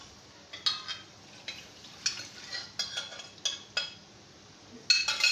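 Aluminium saucepan and spatula clinking and scraping against an aluminium kadai as boiled dal is tipped into the tempering, a string of sharp ringing clinks with the loudest burst near the end.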